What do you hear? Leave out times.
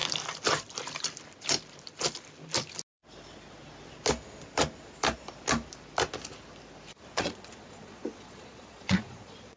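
Bead-filled crunchy slime being pressed and kneaded by hand, giving a fast run of sticky pops and crackles.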